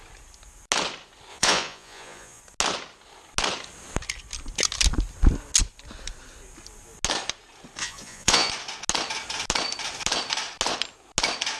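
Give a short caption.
Rapid pistol fire from an STI Trojan single-stack in .40 loaded to major power factor, about twenty shots, many in quick pairs with short pauses between strings.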